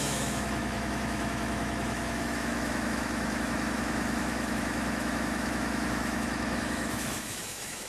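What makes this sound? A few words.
angle grinder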